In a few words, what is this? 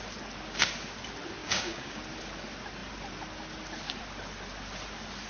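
strikes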